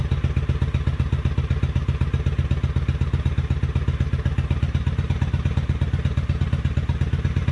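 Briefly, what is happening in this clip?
Honda Shadow Spirit 750's V-twin engine running on freshly rebuilt carburetors, idling with an even beat.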